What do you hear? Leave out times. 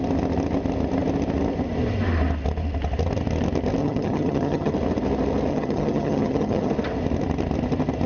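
Modified mini pulling tractor's engine idling unevenly through its open exhaust stacks.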